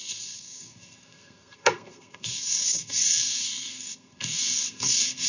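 Palms rubbing and smoothing a freshly glued paper sheet flat onto a manila file folder, in several long swishing strokes during the second half. A single sharp knock comes about one and a half seconds in.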